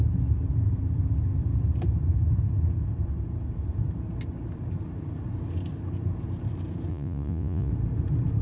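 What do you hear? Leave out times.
Steady low rumble of a car driving, heard from inside the cabin.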